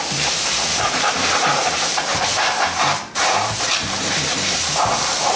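Can of compressed air spraying steadily into a PC power supply, blowing out caked-on dust, with a brief pause about three seconds in.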